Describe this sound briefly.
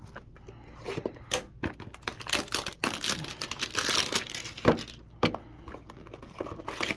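Clear plastic wrapping of a trading-card hanger pack being torn open and crinkled by hand.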